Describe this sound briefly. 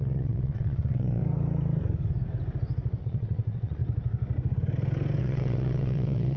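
Motorcycle engine running steadily while being ridden, heard from on the bike, with a low even drone and road noise.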